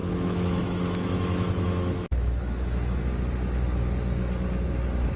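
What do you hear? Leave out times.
A small motorboat's engine running at a steady pace, with a low rumble of wind and water under it. The sound shifts abruptly several times as short clips are cut together.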